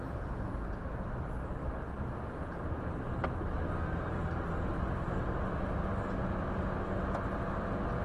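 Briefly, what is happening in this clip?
A car being driven, heard from inside the cabin through a dashcam microphone: steady engine and road noise.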